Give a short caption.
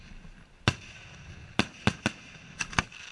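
Fireworks going off at the firing line: many sharp bangs in irregular succession as the racked tubes fire.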